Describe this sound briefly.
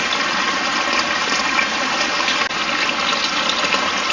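Spring water running steadily in a small trickling flow.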